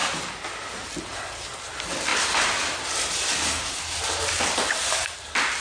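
Scuffs, shuffles and clothing rustle of two people moving and lifting on a wooden floor, with a couple of sharp knocks near the end.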